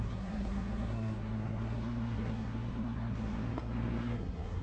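Chevy S-10 Blazer engine running steadily while the doorless truck is driven, heard through the open door opening; the engine note changes about four seconds in.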